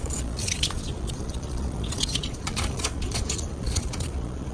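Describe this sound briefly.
A bunch of keys jangling and clicking against the battery lock of an electric bicycle while the key is turned to release the battery, in many small irregular clicks.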